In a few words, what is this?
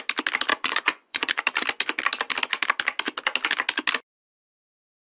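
keyboard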